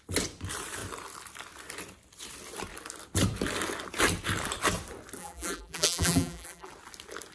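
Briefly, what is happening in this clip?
Thick glossy slime being squeezed, stretched and folded by hand in a glass dish.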